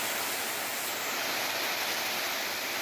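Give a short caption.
Heavy rain falling steadily: the dense, even hiss of a downpour on roofs, pavement and puddles, with water pouring off roof edges.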